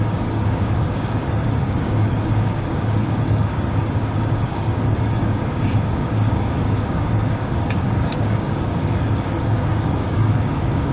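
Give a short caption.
Steady cabin noise of a jet airliner on approach to land: a low, even rumble of turbofan engines and airflow heard from a window seat beside the wing, with a faint steady tone over it.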